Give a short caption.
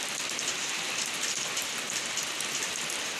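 Steady rain falling on a wet concrete drainage ditch and the grass beside it: an even hiss dotted with many small, sharp drop splashes.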